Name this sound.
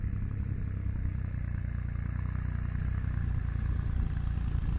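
tractor engine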